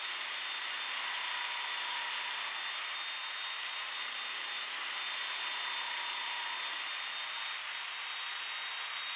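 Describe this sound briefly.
Milling machine end mill cutting aluminium plate: a steady, high-pitched cutting hiss with a thin whine over the running spindle.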